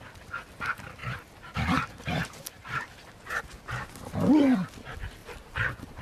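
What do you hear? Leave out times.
Samoyed puppies and adult Samoyeds playing, giving many short barks and yips.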